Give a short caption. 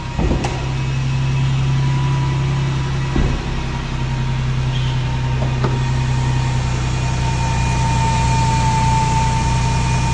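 Ford Transit T350's 3.7-litre V6 idling steadily just after starting, with a thin steady whine over the engine hum.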